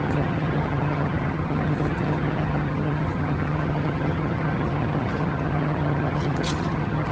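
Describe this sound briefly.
Steady drone of an Airbus A320 in flight, heard inside the passenger cabin: engine and airflow noise with a low hum underneath.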